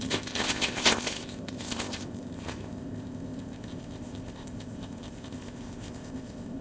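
Foil wrapper of a trading-card pack crinkling and tearing as it is opened, dense for about the first two seconds. After that only a steady low hum is left.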